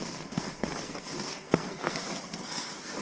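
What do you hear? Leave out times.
Skis hissing and scraping over snow during a downhill run, a steady rushing that swells and eases with the turns.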